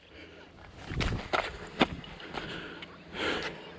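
Footsteps crunching irregularly over stony ground, with a few sharp clicks, the sharpest about two seconds in.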